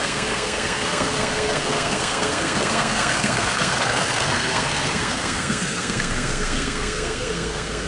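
Small rock waterfall splashing into a pool: a steady rush of falling water that swells about three seconds in and fades toward the end. A faint steady hum lies underneath.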